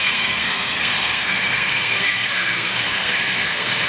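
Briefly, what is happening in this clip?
Shoe repair finishing machine running steadily.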